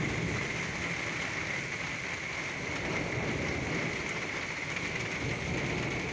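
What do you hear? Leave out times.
Torrential rain pouring steadily in a thunderstorm.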